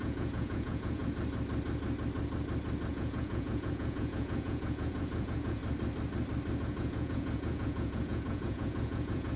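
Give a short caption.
Boat engine running steadily, an even throb with no change in speed.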